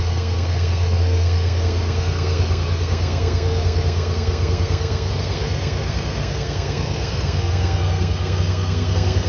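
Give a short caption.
Diesel locomotive hauling double-deck passenger coaches away from a station.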